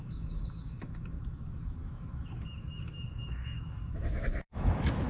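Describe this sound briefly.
A bird sings in the background over a steady low rumble, with a held high whistled note and a quick run of repeated higher notes.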